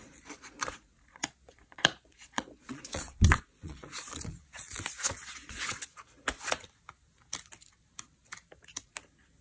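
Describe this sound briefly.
Paper sticker sheets rustling and crinkling as a sticker book's pages are leafed through.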